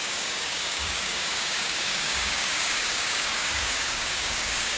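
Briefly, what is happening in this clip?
Heavy rain falling steadily, a dense even hiss.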